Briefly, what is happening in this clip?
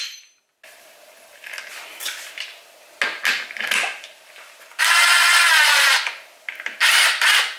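DeWalt cordless impact driver running in a string of short bursts, winding up and down, as it drives in the bolts of a motorcycle clutch pressure plate.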